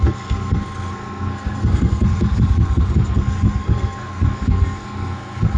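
Computer mouse scroll wheel being turned in quick, irregular runs, giving many soft low thuds over a steady low hum and a faint high whine.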